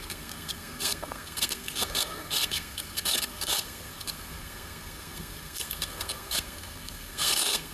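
ANC-Mini radio-sweep spirit box scanning: short crackling blips of static and radio fragments at irregular intervals over a low hiss, with one louder burst about seven seconds in.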